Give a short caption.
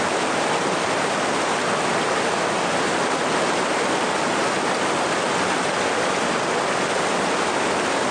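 A small waterfall on a mountain headwater stream pouring into a rock pool: a steady, even rush of water.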